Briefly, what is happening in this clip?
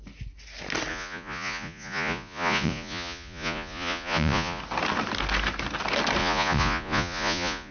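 Brown wrapping paper being unrolled and handled over a cardboard box, crinkling and rustling in long stretches. A few sharp knocks of the roll or box on the table.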